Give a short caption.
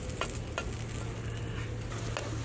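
A pancake sizzling on a flat griddle pan over a wood fire.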